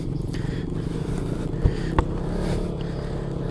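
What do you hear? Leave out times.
KTM RC motorcycle engine running while the bike rides over a rough, rocky dirt track. Sharp knocks come from the bike jolting over stones.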